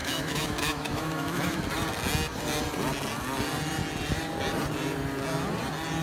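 Several 50cc youth motocross bikes racing past on a dirt track, their small engines revving up and down over one another.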